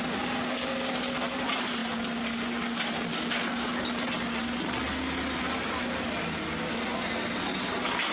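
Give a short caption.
Cat 320D hydraulic excavator's diesel engine running steadily while its bucket digs and scrapes through broken asphalt and rubble, with scattered sharp knocks and cracks of rock.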